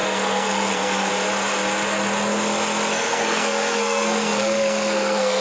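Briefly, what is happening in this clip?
Mud bog pickup truck's engine held at high, steady revs as it runs through the mud pit.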